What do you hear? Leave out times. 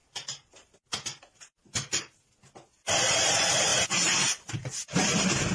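Hand chisel being struck with a mallet to chop into a wooden board: many sharp knocks at an uneven pace.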